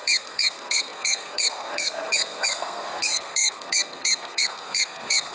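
Duckling hand puppet's toy chirper peeping: short, high-pitched peeps that rise and fall in pitch, repeating evenly about three times a second, with one brief pause about two and a half seconds in.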